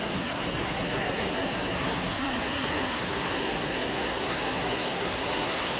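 Steady, loud wind rush over a camera mounted outside a car speeding down a drag strip, with no distinct engine note coming through.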